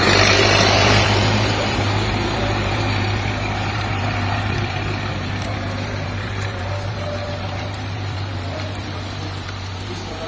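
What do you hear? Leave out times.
A car engine idling steadily at an even, unchanging pitch.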